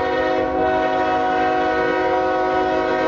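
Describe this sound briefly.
Diesel locomotive's multi-chime air horn sounding one long, steady warning blast as the train nears a grade crossing with a truck crossing in front, over a rumble that starts first.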